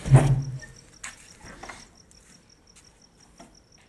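A cricket chirping steadily and faintly, short high chirps about four times a second. Near the start there is a brief louder low sound, followed by a few faint clicks.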